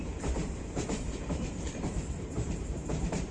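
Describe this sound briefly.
Passenger train coach running at speed, heard from its open doorway: steady rumble of wheels on the rails with irregular clicks and clacks over joints and points.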